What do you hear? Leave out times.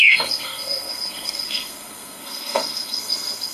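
A caged white mixto, a goldfinch–canary hybrid, singing fast high trills of rapidly repeated notes, each phrase ending in a quick falling glide.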